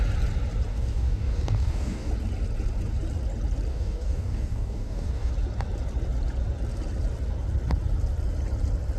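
Steady low rumble of a sailing yacht's inboard engine as it motors with its sails down, over a faint wash of water. A few sharp clicks come about one and a half, five and a half and seven and a half seconds in.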